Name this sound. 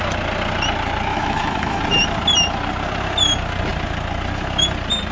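SUV engine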